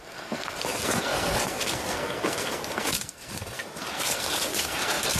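Footsteps crunching through dry leaf litter and twigs, with branches brushing past: an irregular run of crackles and crunches that eases off briefly partway through.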